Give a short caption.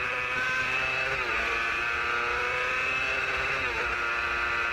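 Racing superbike engine at high revs from onboard the bike, its pitch climbing and dropping as it runs through the gears.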